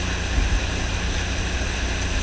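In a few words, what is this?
outboard motor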